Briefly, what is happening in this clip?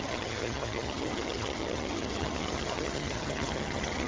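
Shallow creek water running steadily over rocks in a riffle.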